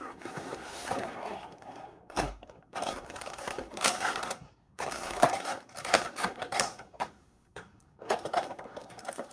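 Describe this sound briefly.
Unboxing a Nendoroid figure by hand.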